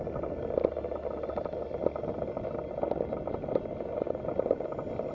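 Mountain bike rolling fast over a bumpy grass track: a steady rattle of the bike and its handlebar with many small knocks, over the rumble of the tyres in the grass.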